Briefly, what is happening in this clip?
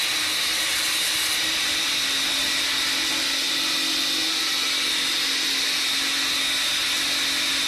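Electric sugarcane-peeling machine running steadily, a constant whirring with a high, even whine, as a sugarcane stalk is fed through its scraper.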